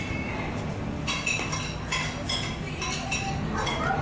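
A metal spoon and fork clinking and scraping against a ceramic plate and bowl during eating, with several sharp clinks over a steady low background hum.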